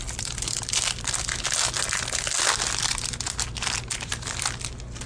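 Clear plastic wrapper of a trading-card pack crinkling and tearing as it is pulled open by hand, in a run of irregular crackles that thins out about four and a half seconds in.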